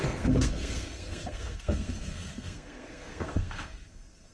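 Varnished wooden galley cupboard doors with finger-hole latches being opened: a knock about half a second in, followed by a few lighter clicks.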